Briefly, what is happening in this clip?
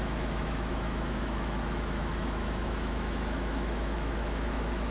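Wood-Mizer LT15 Wide portable bandsaw mill running steadily, its 4-degree band blade sawing through an ash log.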